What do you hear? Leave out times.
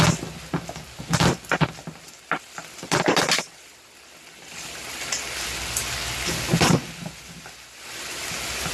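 Ground turkey sizzling in a frying pan as two wooden spatulas stir and break it up, with a steady hiss and several sharp knocks and scrapes of the spatulas against the pan.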